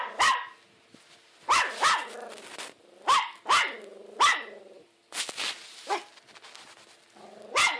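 Small dog barking repeatedly at his own reflection in a mirror: sharp barks coming in pairs and threes, about a dozen in all.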